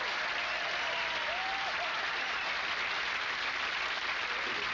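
Studio audience applauding steadily, with a few voices calling out early on.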